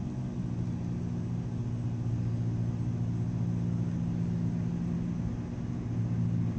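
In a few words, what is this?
engine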